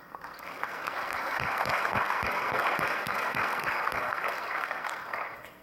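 Audience applauding in a hall to welcome a panelist: the clapping swells in about half a second in, holds steady, then dies away near the end.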